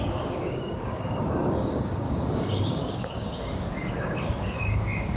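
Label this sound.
outdoor ambience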